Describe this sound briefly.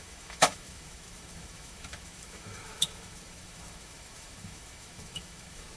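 Small clicks and handling noises of electrical wire connectors being fitted by hand.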